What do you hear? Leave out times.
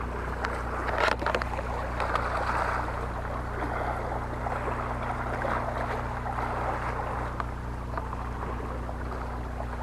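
Boat engine running steadily, a low even hum under the rush of wind and water.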